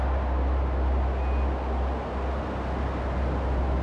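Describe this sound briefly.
Atlas V rocket lifting off with Boeing's Starliner: its engines give a steady, deep rumble with a rushing noise above it.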